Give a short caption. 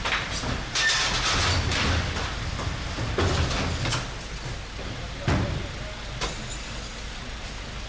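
Garbage truck engine running steadily.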